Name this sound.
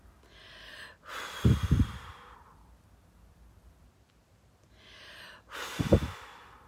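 breathing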